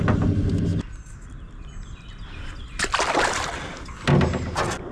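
Small gas boat motor idling with a steady hum that stops abruptly about a second in; then a splash in the water around three seconds and a sharp knock just after four seconds.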